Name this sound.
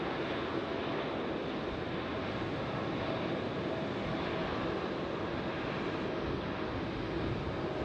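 jet engine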